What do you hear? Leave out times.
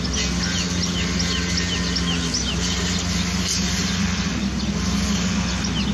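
Small birds chirping in quick, repeated short notes over a steady low motor-like hum.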